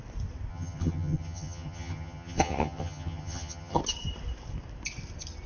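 Low wind rumble on the microphone with scattered light taps of footsteps and a tennis ball on a clay court, and two short high chirps after the middle.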